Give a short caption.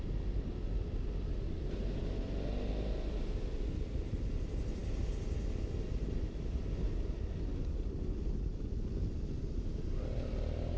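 BMW F650 GS Twin's parallel-twin engine running while riding, heard from on the bike over a constant low rumble.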